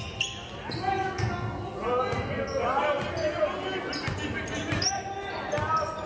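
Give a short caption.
Basketball game sound echoing in a large gymnasium: the ball bouncing on the floor among indistinct shouting voices of players and bench.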